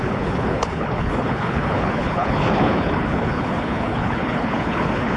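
Airbus A320's twin jet engines at climb thrust, a steady rushing drone heard from the ground as the airliner climbs away, with some wind noise on the microphone. A single sharp click about half a second in.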